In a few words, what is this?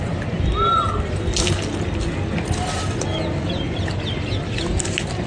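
ambience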